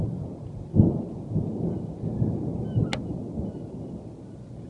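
Thunder rumbling, with a sharp crack about a second in, then rolling on and slowly fading.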